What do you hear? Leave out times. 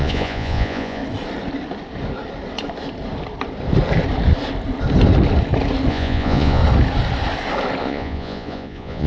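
A hardtail mountain bike (BMC Twostroke AL 2) riding a dirt singletrack: tyres rolling and the bike clattering over bumps and roots in frequent short knocks, with wind rushing over the microphone.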